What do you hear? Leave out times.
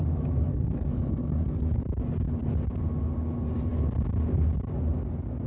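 Alexander Dennis Enviro400 double-decker bus driving, heard from inside the passenger cabin: a steady low engine drone with a humming tone that shifts in pitch several times.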